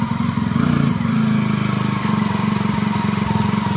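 Suzuki motorcycle engine idling steadily, with a slight rise in revs about a second in.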